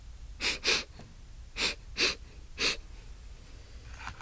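A person sniffing sharply through the nose six times in about three seconds, some of the sniffs in quick pairs, acting out an animal sniffing at something.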